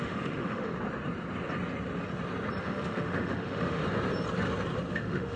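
Hitachi EX200-3 crawler excavator's diesel engine running steadily under hydraulic load as the machine swings and its tracks turn on gravel, with a few light clanks near the end.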